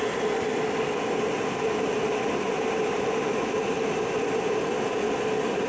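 Home-built laser projector and the small cooling fan blowing over its laser driver running during a burn: a steady whir with a wavering hum underneath.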